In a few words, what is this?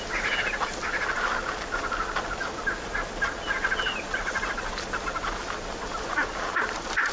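animal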